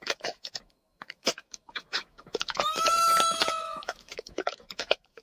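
An animal crunching food with a rapid, uneven series of sharp clicks. A long, steady-pitched call comes about two and a half seconds in, and a harsher, noisier call starts near the end.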